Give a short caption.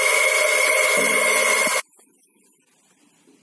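Small benchtop metal lathe running while a drill bit in the tailstock chuck bores lengthwise into a wooden dowel.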